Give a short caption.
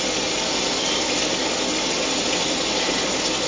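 Steady rain falling: an even, unbroken hiss of rainfall.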